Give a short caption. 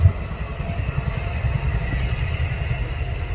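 A motor vehicle going by.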